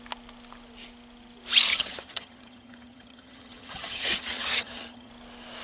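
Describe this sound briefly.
Cardboard LP record sleeves sliding and scraping against each other as they are flipped through in a plastic bin.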